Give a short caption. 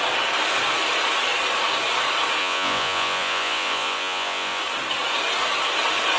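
Audience applause: steady, dense clapping.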